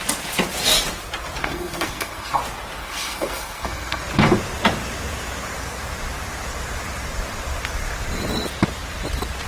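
Scattered knocks and clunks of bricks being handled in a car's open boot, the loudest two sharp knocks about halfway through and another near the end.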